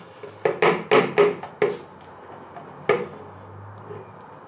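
Hard plastic dinosaur action figure knocking against the tabletop as it is moved: a quick run of four or five knocks about a second in, then one more about three seconds in.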